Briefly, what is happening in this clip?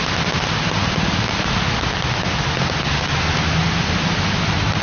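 Rain falling.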